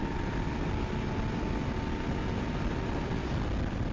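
Yamaha MT-09 three-cylinder motorcycle cruising at steady road speed: a low engine drone under heavy, steady wind rush on the mic. A faint steady whine fades out near the end.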